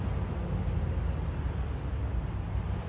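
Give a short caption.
Oscar (H set) electric multiple unit approaching the platform: a steady low rumble that holds an even level.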